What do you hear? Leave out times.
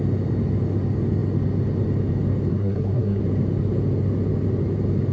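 Steady low drone of an aircraft cabin in flight, engine and airflow noise heard from inside, with a faint high steady tone above it.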